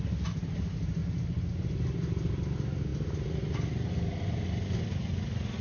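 An engine running steadily close by, a low, even rumble, with a few light clicks over it.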